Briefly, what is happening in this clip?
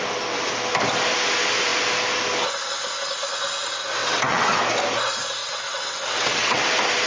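Shizuoka B-15V CNC vertical machining center running, with its 24-tool chain-type automatic tool changer magazine indexing: a continuous mechanical whir and rubbing.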